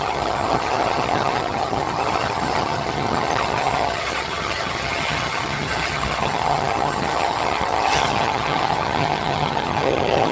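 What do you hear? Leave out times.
Indian Railways express-train passenger coaches passing close by: a steady, continuous noise of the wheels running on the rails and the carriages rattling.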